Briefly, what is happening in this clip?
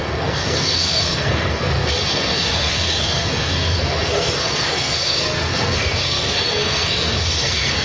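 A long freight train's cars rolling steadily past, a continuous rumble of steel wheels on rail with a high, steady squeal from the wheels.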